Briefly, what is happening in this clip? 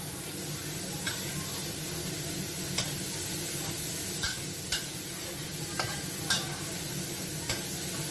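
Ground pork sizzling in a metal wok as a metal spatula stirs and scrapes through it, with irregular sharp clinks of the spatula against the pan.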